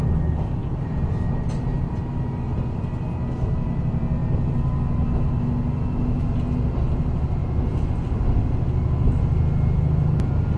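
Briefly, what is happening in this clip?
Inside a KiHa 54 diesel railcar underway.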